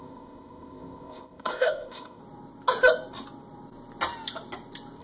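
A person coughs twice, about a second apart. A few light clicks and taps follow.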